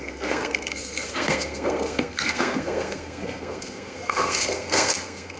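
Scattered light clinks and taps of kitchen utensils and dishes being handled, with a few short rustles, over a faint steady low hum.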